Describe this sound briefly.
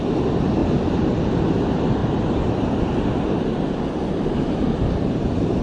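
Wind rushing over the microphone with surf washing behind it: a steady rushing noise.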